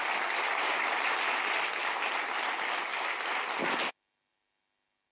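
Audience applauding at the close of a speech, steady and sustained, then cut off abruptly near the end.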